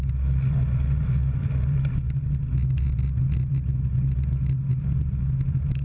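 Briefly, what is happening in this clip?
Steady low road and wind rumble of travel along a road.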